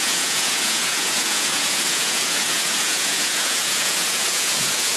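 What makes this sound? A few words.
rain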